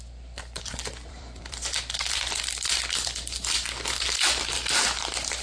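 Foil wrapper of a Pokémon 151 booster pack crinkling as it is torn open and the cards slid out. It starts about two seconds in and goes on for a few seconds in quick crackles.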